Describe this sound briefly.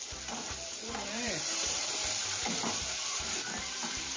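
Broad beans and chopped vegetables sizzling as they fry in a pot on high heat, stirred with a spatula that scrapes and knocks against the pot again and again.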